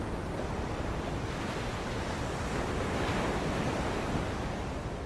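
Ocean surf: a steady rush of noise that swells to a peak about three seconds in and then eases off.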